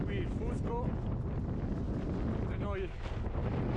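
Strong wind buffeting the microphone, a loud, constant low rumble.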